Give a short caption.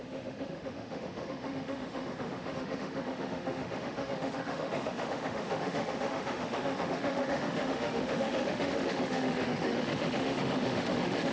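Narrow-gauge steam-hauled freight train approaching along the track, growing steadily louder throughout, with wheels clacking over the rail joints as it comes close.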